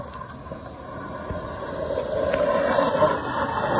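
Powell Peralta G-Slide 59 mm 85a urethane skateboard wheels rolling on asphalt, a steady rolling rumble that grows louder from about one and a half seconds in as the board approaches.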